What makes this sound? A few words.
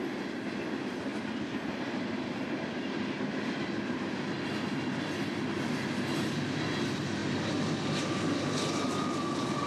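freight train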